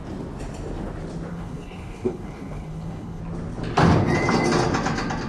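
A door bangs shut about four seconds in, the loudest sound here, followed by a rattling tail that dies away over a couple of seconds; before it, only a faint room hush with a few light taps.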